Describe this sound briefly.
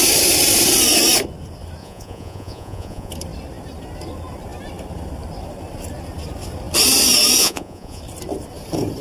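Cordless drill driving screws into a metal chimney termination fitting, in two short runs.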